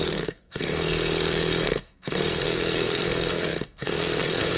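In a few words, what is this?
nitro engine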